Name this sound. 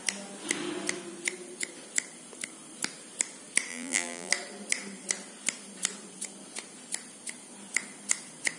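clicking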